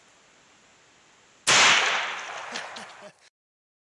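A single shot from a CVA Hunter break-action rifle in .450 Bushmaster, fired about one and a half seconds in, its loud report echoing and dying away over about a second and a half. The sound then cuts off suddenly.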